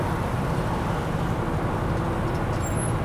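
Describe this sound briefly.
Steady city street traffic: a continuous hum of motor vehicles with no single event standing out.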